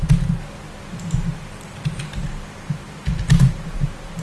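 Computer keyboard keystrokes: a few scattered taps at irregular intervals as numbers are typed in, the loudest cluster about three and a half seconds in.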